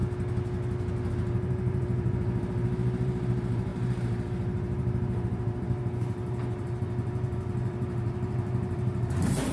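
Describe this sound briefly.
212cc single-cylinder go-kart engine idling steadily just after starting.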